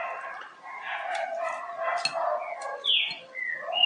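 Birds chirping and chattering in the background, with a few short, clear falling calls near the end. A couple of faint clicks sound in between.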